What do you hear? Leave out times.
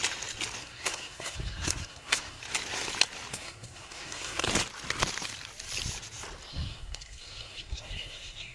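A cauliflower plant being harvested by hand: a long run of irregular snaps, cracks and rustles from its stalk and leaves, with a few heavier thumps.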